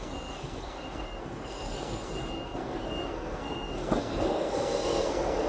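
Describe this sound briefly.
Passenger trains in a station.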